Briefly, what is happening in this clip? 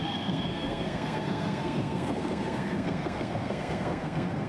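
DART electric train pulling away from a station platform. Its traction motors whine, rising in pitch as it accelerates, over the rumble of the wheels on the rails.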